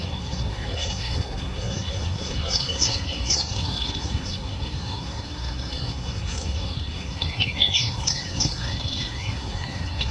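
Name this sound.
bird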